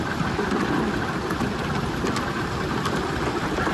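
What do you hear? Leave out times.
Steel-wheeled ride-on trolleys of a 5-inch gauge miniature train rolling along the track, heard from on board: a steady rattling rumble with sharp clicks at irregular times.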